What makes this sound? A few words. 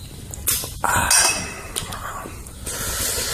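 spoon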